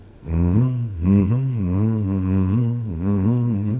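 A man humming a low, wavering tune. It starts about half a second in and carries on for some three seconds without a break.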